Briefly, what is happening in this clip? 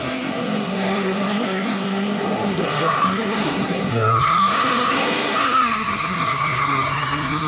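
Drift-car engines revving up and down in repeated surges during stationary burnouts, with the rear tyres squealing as they spin, in two long stretches.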